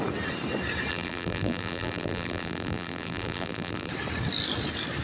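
Motorcycle being ridden along a road, heard from on the bike itself: a steady mix of engine and road noise.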